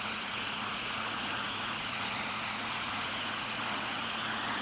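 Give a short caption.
P-51D Mustang's Packard Merlin V-12 engine running on the ground as the fighter taxis, its propeller turning.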